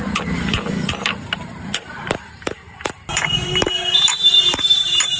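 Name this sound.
hammer and chisel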